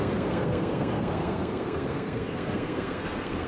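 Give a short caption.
Sea surf washing and breaking over jetty rocks, a steady rushing, with wind buffeting the microphone.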